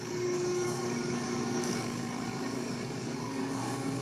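Live metallic-hardcore band playing loud, heavily distorted electric guitars and bass in a droning, sustained passage with no vocals. One held note gives way to a lower one about a second in.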